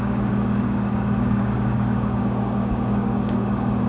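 Overhead projector's cooling fan running with a steady hum, with two faint ticks partway through.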